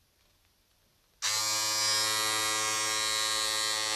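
Philips SatinShave Prestige women's electric shaver, fitted with its small bikini-zone trimming head, switched on about one and a half seconds in and running with a steady buzz.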